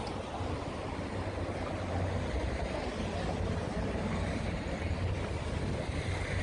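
Busy street traffic ambience: cars passing on the road, with a steady low rumble underneath.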